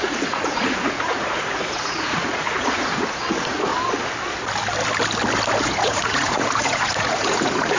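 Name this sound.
stream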